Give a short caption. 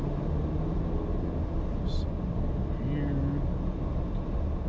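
Steady low rumble of a car's engine and tyres on the road, heard from inside the cabin while driving at town speed.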